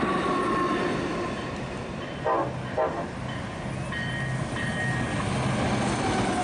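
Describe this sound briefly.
Amtrak Coast Starlight passenger train passing close at speed.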